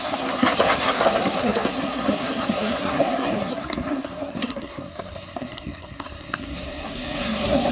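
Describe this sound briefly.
Rocky soil and stones sliding and tumbling, a dense crackle of small knocks and rattles.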